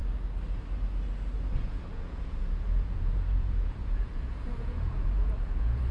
Sitting on a bench in the early afternoon. General atmosphere of the place.
Projekt - Klangpromenade Essen - topographic field recordings and social ambiences